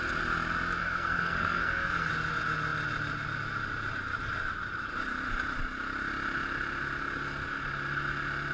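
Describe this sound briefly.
Can-Am DS650 sport quad's single-cylinder four-stroke engine running under way, its pitch rising and falling in steps as the throttle is worked and it changes gear.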